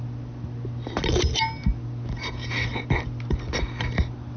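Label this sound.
handling noise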